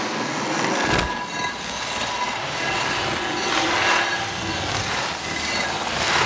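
A crowd applauding and cheering, swelling about three and a half seconds in and again near the end.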